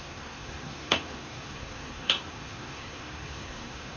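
Two sharp hand claps about a second apart, as the arms swing open and then come together in front of the chest in a self 'high five' chest-opener.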